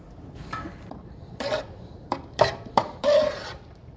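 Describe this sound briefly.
Metal clanking and scraping of a large deg cooking pot and a big metal lid being handled.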